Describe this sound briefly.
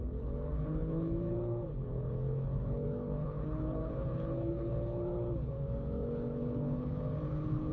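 BMW M2 Competition's 3.0-litre twin-turbo inline-six pulling at full throttle, the revs climbing through each gear and dropping sharply at quick upshifts of its seven-speed dual-clutch gearbox. Two runs.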